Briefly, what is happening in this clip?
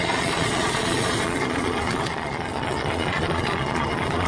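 Wood fire in a small steam boiler's open firebox, rushing hard under the blower's forced draft, while the boiler's steam engine runs with a steady light clicking.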